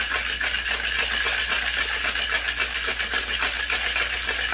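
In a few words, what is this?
cocktail shaker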